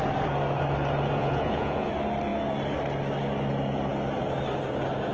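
A vehicle engine droning steadily under a dense wash of noise.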